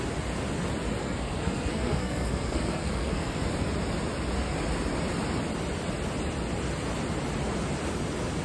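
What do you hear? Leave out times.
Steady rushing of churning white water along the hull of a Navy ship running at high speed.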